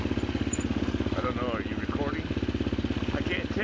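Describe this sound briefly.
A Husqvarna FX350 dirt bike's four-stroke single-cylinder engine running.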